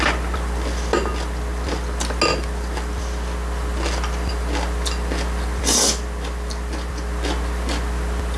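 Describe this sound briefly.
Metal chopsticks and a spoon clinking and tapping against ceramic bowls and plates: scattered light clicks with a few louder knocks, over a steady low hum.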